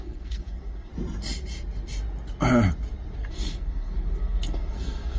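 A man eating, with short sniffs and breaths through the nose and one brief falling "mmm" of relish a little under two and a half seconds in, over a low steady hum.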